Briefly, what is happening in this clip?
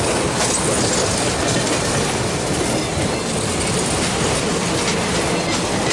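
Passenger train of stainless-steel coaches rolling past at close range: a steady, loud rumble of steel wheels on the rails, with clickety-clack over the rail joints.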